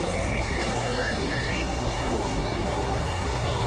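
Recorded birdsong ambience, faint: several birds giving short whistled chirps that bend up and down, with quick rapid trills about a second in, over a low steady hum.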